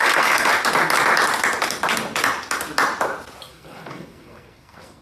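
A small audience applauding, the clapping thinning and dying away about three seconds in, with a few last scattered claps after.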